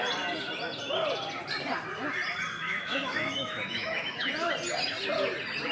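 A caged white-rumped shama singing, its quick whistles and chatters overlapping with the songs of other caged songbirds and the voices of people.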